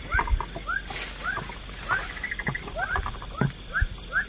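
Night chorus of wild animals: many short rising chirps from several callers, two or three a second, over a steady high insect buzz, with a few soft low knocks.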